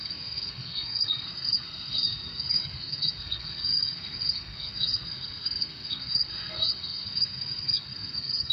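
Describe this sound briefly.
A chorus of crickets chirping steadily in fast, even pulses.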